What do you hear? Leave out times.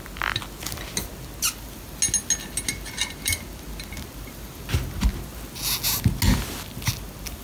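Scattered small clicks, taps and scrapes of the polished brass parts of an antique Barthel gasoline blowtorch being fitted and screwed together by gloved hands.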